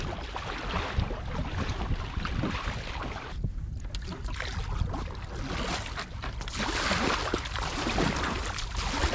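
Double-bladed kayak paddle strokes digging into seawater, splashing, with water rushing along the hull and wind buffeting the microphone.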